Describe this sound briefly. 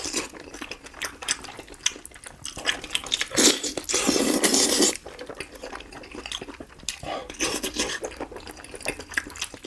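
Close-miked wet eating sounds: chewing, sucking and lip-smacking on sinewy cooked tuna head, with the squelch of fingers pulling the meat apart in oily sauce. Irregular wet bursts come throughout.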